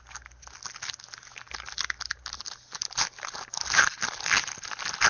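Crinkling and crackling of plastic wrapping and trading cards handled in the fingers. It grows louder about two and a half seconds in.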